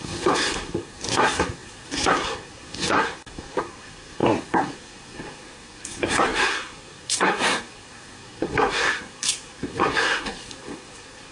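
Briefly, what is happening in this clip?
A chef's knife cutting a red bell pepper on a wooden cutting board: an irregular run of sharp knocks of the blade against the board, some drawn out into longer scraping slices.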